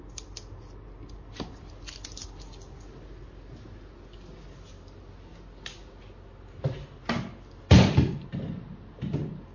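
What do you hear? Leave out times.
Scattered light metallic clicks and taps as a fresh blade is handled with tweezers and fitted into a replaceable-blade straight razor.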